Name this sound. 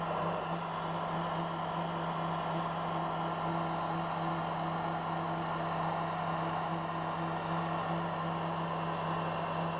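pulse jet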